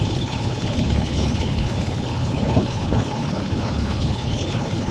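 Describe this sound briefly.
Boat engine running steadily, a continuous low chugging drone with a hiss above it.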